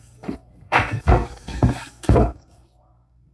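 Handling noise from a phone camera being adjusted close up: a run of about seven short bumps, knocks and rustles that stops about two and a half seconds in.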